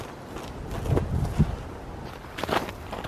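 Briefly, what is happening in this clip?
Footsteps of winter boots on trampled snow at a walking pace.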